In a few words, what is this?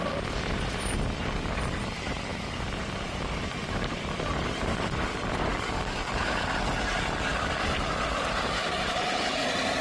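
fire truck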